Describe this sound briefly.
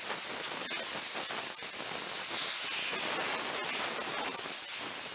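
Metal parts clinking and rattling against a glass jar as a gloved hand stirs them in cleaning liquid.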